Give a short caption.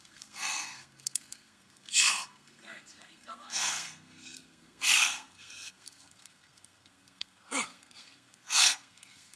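A rock climber's sharp, forceful exhalations from the strain of hard crack moves.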